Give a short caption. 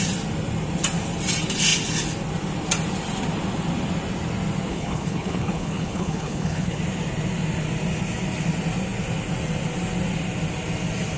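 Steady hum of an industrial rotating-deck bread oven, with a scatter of short hissing and clattering noises through the first two-thirds.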